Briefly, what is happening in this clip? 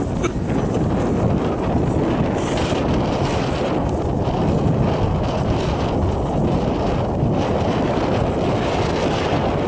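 Wind buffeting a handheld camera's microphone: a steady rumbling noise, heaviest in the low end, with a few small ticks from handling.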